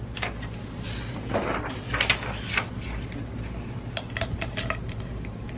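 Thin plastic screen-protector film being handled and peeled over a tablet's glass: crinkling and rustling of the film, with a sharp click at the start and a quick run of small clicks and taps a little past the middle.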